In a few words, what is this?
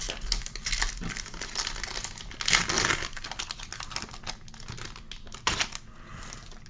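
card pack wrapper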